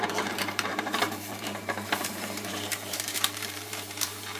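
Foodmatic personal slow juicer running with a steady low motor hum while its auger grinds frozen banana pieces into soft-serve, with irregular clicks and crunches as the frozen fruit is crushed and pushed down the chute.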